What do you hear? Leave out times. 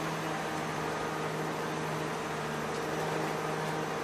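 Off-road vehicle's engine running at a steady pace while it drives along a rough track, heard from on board.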